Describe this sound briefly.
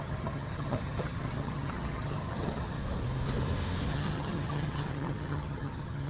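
Wind rushing over the microphone of a moving scooter, mixed with road traffic noise at a city intersection.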